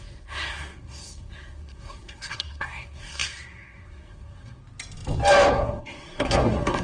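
A man grunting with effort as he forces a tool against the bottom of a metal roll-up door, with knocks and clunks of metal on metal. The two loudest strained efforts come in the second half.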